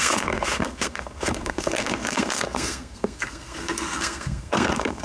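Paper dust bag of a Riccar upright vacuum crinkling and rustling as it is handled, with scattered small clicks and knocks, louder near the end. The vacuum is not running.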